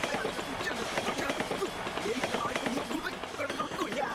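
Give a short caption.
A loud jumble of several voices overlapping one another, with no single clear line of speech.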